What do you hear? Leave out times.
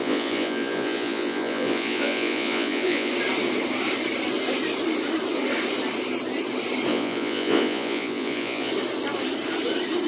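A moving passenger train heard from inside the carriage: a steady rumble of wheels on rail.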